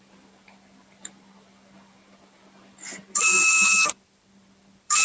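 Two short bursts of hissy, buzzing noise with steady whistle-like tones running through them, each under a second long and starting and stopping abruptly, over a faint steady low hum.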